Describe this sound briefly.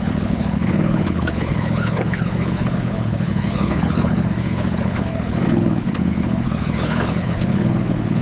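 RZR side-by-side engine running steadily at low revs while crawling over a rocky trail, with occasional faint knocks.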